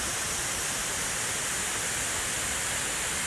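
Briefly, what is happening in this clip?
Large waterfall pouring onto rocks close by: a loud, steady rushing of falling water that holds even throughout.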